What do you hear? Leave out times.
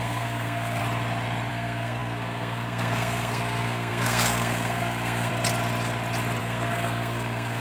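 John Deere 3036EN tractor's three-cylinder diesel engine running steadily as the tractor drives along a crop row.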